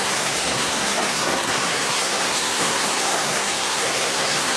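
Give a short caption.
A small mountain brook rushing over rocks and little cascades, heard up close as a steady wash of water noise.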